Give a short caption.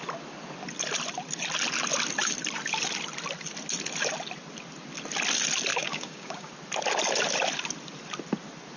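Water splashing and sloshing in irregular bursts beside an inflatable kayak as a small hooked European sea bass is brought to hand at the surface.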